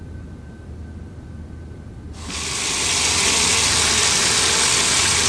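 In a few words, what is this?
water tap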